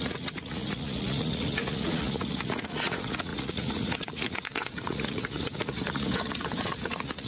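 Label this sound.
rain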